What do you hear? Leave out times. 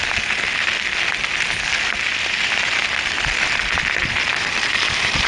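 Open-air meadow ambience: a steady high hiss with scattered small clicks and ticks.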